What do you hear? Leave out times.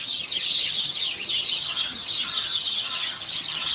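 A dense chorus of small songbirds, many quick high chirps and twitters overlapping.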